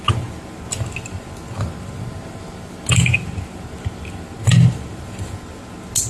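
Handling noises: about six short clicks and knocks, the loudest about two and a half and four and a half seconds in, as a small plastic cooling fan and the inverter's plastic outlet housing are picked up, moved and set down on a bench.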